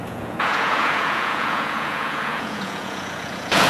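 A Suzuki car driving: steady rushing engine and road noise, louder about three and a half seconds in.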